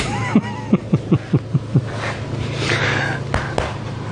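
A dog playing tug-of-war with a blanket: a quick run of about seven short grunts that fall in pitch, a rustle of fabric, then two sharp clicks near the end.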